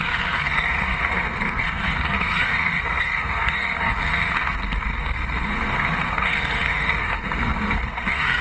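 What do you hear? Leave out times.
A few handling knocks on the camera.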